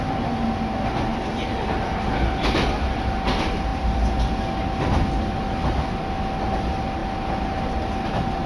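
Diesel railcar running along the track, heard from aboard: a steady rumble with a constant whine, and two sharp clacks of the wheels over rail joints about two and a half seconds in.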